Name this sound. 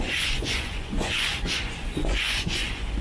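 footsteps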